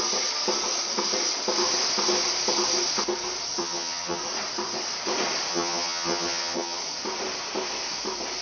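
Lely Astronaut A4 robotic milking machine at work: a steady hiss from its vacuum system with a regular pulsing beat running through it.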